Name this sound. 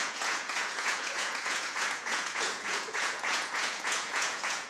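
applause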